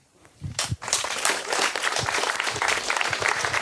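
An audience breaks into applause about a second in, a dense, even clapping that keeps going.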